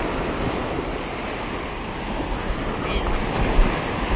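Ocean surf washing up a sandy beach in a steady rush, with wind rumbling on the microphone.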